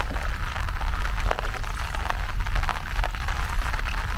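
Rain falling on river water: a steady hiss dotted with many small drop ticks, over a low steady rumble.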